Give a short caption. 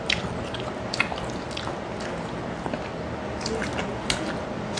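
A person chewing a mouthful of rice and rohu fish tail, with scattered small clicks and smacks spread through it, over a steady low background hum.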